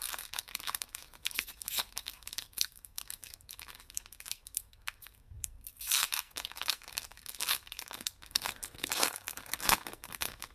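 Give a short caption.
Foil wrapper of a Pokémon trading card booster pack crinkling and tearing as it is opened, with the rustle of the cards being handled.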